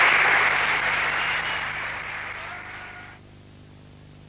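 Audience applauding after a stage skit, dying away over a few seconds and cut off abruptly about three and a half seconds in, leaving only a low steady hum.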